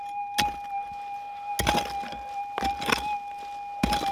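A digging tool strikes into the ground and a tree root in the hole, about five sharp blows spaced a second or so apart. Under them runs the steady high hum of a metal detector's threshold tone.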